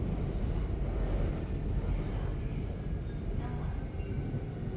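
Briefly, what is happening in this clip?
Subway car's GEC Alstom GTO VVVF inverter drive whining in several falling tones under the rumble of the car on the track, as the train brakes and slows into a station.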